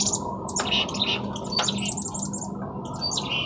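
Small songbirds chirping in quick, repeated bursts, agitated at their own reflection in a window pane. Two sharp clicks about a second apart come through among the chirps.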